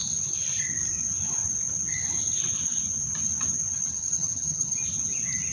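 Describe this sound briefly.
Steady high-pitched drone of insects in a forest chorus, with a few short faint bird chirps now and then.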